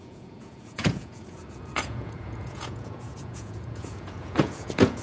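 A held tone cuts off just after the start. Four separate sharp clicks and knocks follow, the last two close together near the end.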